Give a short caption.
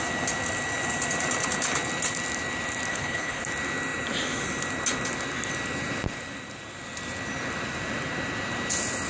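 BioLite CampStove's small electric fan running on its high setting, a steady high whine over the rush of the wood fire it blows air into. A few sharp clicks of a metal fork against the grill grate.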